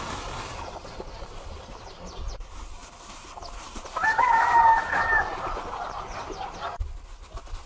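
A rooster crowing once, a single held crow lasting about a second and a half, a little past the middle.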